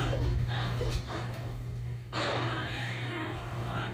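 Close breathing sounds, with a longer breath in the second half, over a steady low hum.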